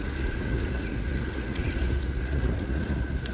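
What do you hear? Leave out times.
Bicycle riding along a woodland path: tyres rolling over the surface and wind rumbling on the microphone, with a thin steady tone throughout.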